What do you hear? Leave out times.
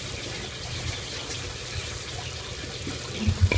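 Frog meat and curry paste sizzling in an aluminium pot over a charcoal stove.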